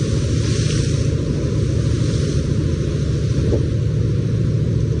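Steady low rumble of a boat under way in rough seas, with the hiss of wind, wash and breaking spray; the spray hiss swells briefly about a second in.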